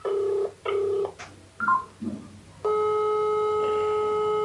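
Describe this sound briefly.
Mobile phone on loudspeaker playing an outgoing call's ringback tone.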